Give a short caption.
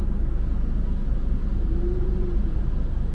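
Road traffic crossing a city junction: cars and trucks passing, heard as a steady low rumble.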